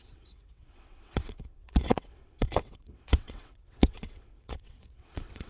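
A hand digging tool striking into the ground about ten times, irregularly, some blows in quick pairs, starting about a second in.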